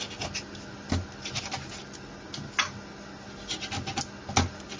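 Kitchen knife slicing a raw needlefish: scratchy scraping of the blade with scattered knocks against the surface beneath, two louder knocks about a second in and near the end.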